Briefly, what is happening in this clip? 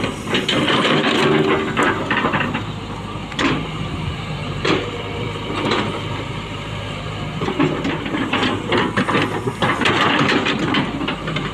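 Tata Hitachi Zaxis 120H excavator running at a steady drone.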